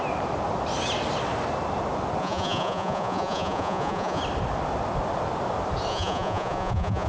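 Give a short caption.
Great gray owl nestlings calling repeatedly over a steady background hiss.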